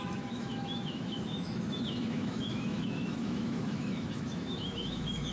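Small birds chirping again and again over a steady low hum of outdoor street ambience.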